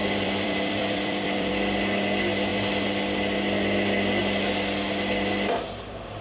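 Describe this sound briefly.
Front-loading washing machine's drum motor starting with a click, running with a steady hum while it turns the drum.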